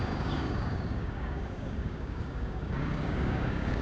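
Steady motorbike engine, road and street-traffic noise heard from the rider's seat while riding slowly through town traffic.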